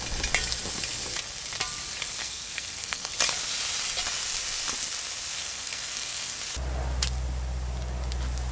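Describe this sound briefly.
Food sizzling as it cooks.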